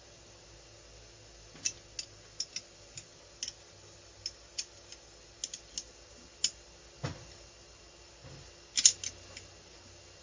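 Scattered light metallic clicks and taps of steel spanners on a pair of locked nuts as a cylinder stud is tightened into a two-stroke engine's crankcase. There is a duller knock about seven seconds in and a sharper click shortly after.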